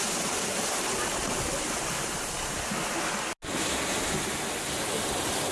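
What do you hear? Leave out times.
Small sea waves washing in over rocks and sand at the shoreline.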